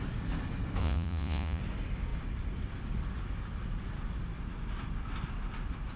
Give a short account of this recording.
freight train departs, afterwards the sound of the nearby power station, (Sony PCM-D50, DPA4060)